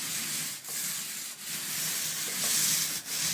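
9-inch medium-pile paint roller rolling wet emulsion up and down a wall: a steady sticky hiss of the nap on the plaster, dipping briefly at each turn of the stroke about once a second, with a short silence near the start.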